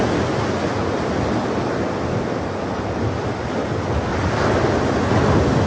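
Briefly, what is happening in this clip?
Ocean surf washing onto a sandy beach.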